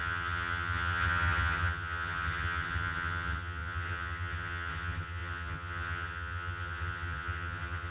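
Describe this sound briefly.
Wind buffeting a skier-carried camera's microphone during a fast downhill ski run, a loud steady rush with heavy low rumble, over the continuous hiss of skis sliding on hard, thin snow.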